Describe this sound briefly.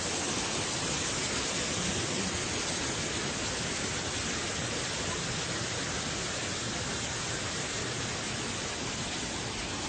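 Steady rushing hiss of falling water from the pool's rock waterfall and fountain jet.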